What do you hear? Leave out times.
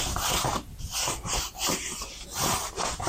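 Bare hands patting and rubbing down the legs of denim jeans: faint, irregular soft brushing and light pats, close to the microphone.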